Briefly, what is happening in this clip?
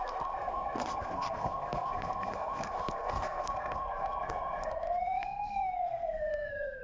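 Police siren warbling in a fast yelp.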